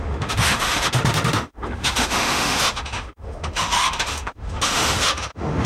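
DeWalt 20V MAX XR cordless impact driver hammering screws through gypsum board into steel framing, in a run of short bursts one after another, each a fast rattle of impacts.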